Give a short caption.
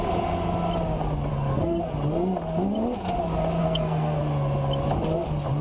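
BMW M3 engine of a TMC off-road racer heard from inside the cabin, revving up and dropping back over and over through gear changes and lifts off the throttle.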